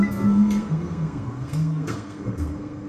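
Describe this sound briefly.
Clinks and knocks of household objects being handled.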